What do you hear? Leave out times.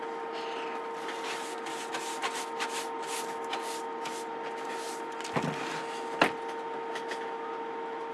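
Handling noise on a workbench: a plastic bag rustling and a power cord being unwrapped, with scattered clicks and knocks. A steady tone sounds underneath throughout.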